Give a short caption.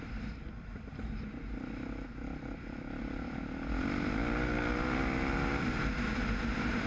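Dirt bike engine under way with wind rushing on the microphone.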